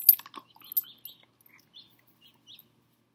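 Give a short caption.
Scattered light clicks and taps as a dog mouths and drops a rubber fetch ball.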